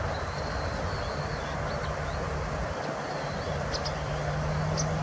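Riverside outdoor ambience: a steady broad hiss, with a low steady hum that comes in about a second in and a few faint high bird chirps.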